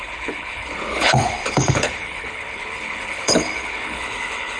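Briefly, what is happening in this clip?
Burstfire Gen 2 case annealing machine running with a .50 BMG wheel kit: a steady machine hum under irregular, sharp metallic clinks of brass cases knocking as they feed through. There are about a dozen clinks.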